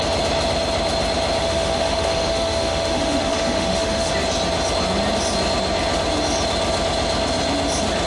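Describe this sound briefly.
Class 67 diesel-electric locomotive with a two-stroke EMD 710 V12 engine, standing and idling: a steady low rumble with a constant whine that does not change.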